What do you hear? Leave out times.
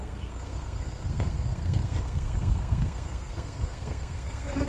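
Outdoor ambience.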